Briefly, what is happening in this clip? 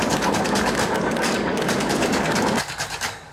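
Airsoft guns firing on full auto.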